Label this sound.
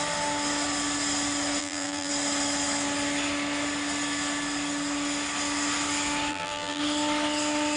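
fly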